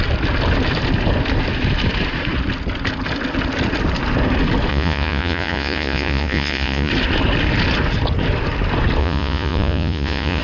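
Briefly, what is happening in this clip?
Mountain bike ridden along a dirt trail: wind rushing over the microphone and tyres rolling over dirt.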